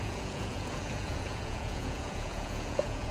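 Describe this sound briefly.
Steady rushing of a small mountain creek running over rocks.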